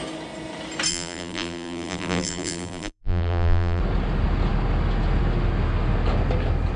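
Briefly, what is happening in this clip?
Barn machinery.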